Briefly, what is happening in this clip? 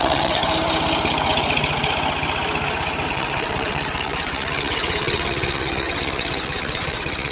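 Ford 4000 tractor engine running steadily with an even beat while hitched to a trailer loaded with logs.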